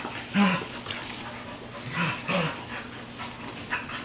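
Two dogs, a German Shepherd/Chow mix and an American Bulldog mix, play-wrestling. There are three short low vocal sounds, one about half a second in and two close together around two seconds in, with faint clicks between them.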